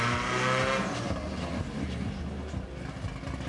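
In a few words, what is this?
car engine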